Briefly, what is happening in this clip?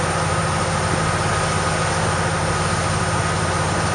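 A sports cruiser's engine running steadily while underway, a constant drone under a rush of water and wind.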